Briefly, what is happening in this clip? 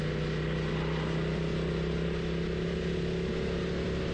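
BMW F900R's parallel-twin engine running steadily on the move, its pitch stepping up and down a few times as the revs change.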